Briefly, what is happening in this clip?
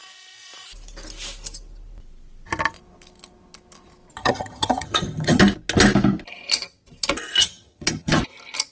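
Festool cordless drill-driver driving small screws in several short runs, its motor pitch rising as each run starts.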